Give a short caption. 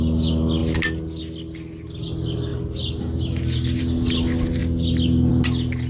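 Small birds chirping rapidly and continuously, over a low steady layer of sustained tones.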